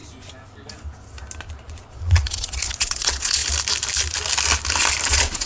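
Foil trading-card pack being torn open and crinkled by hand: quiet at first, then a sharp click about two and a half seconds in, followed by steady crackling and tearing of the wrapper until the end.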